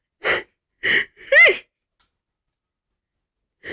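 A man's wheezing laughter: four breathy gasps in under two seconds, the last breaking into a high squeal, then one more short gasp near the end.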